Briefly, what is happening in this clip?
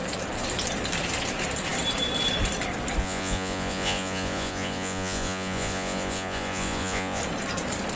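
Hot oil sizzling steadily in a pot as sliced onions, green chillies, bay leaves and whole spices fry, with a few small pops.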